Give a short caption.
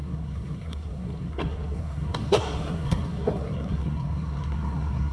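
LPG forklift engine running as the forklift drives with a load on its forks.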